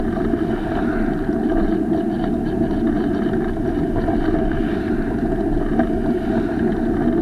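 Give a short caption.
Steady rumble of wind and road noise on a bicycle-mounted SJ4000 action camera, with cars passing on the road alongside.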